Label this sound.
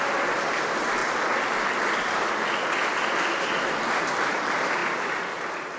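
applause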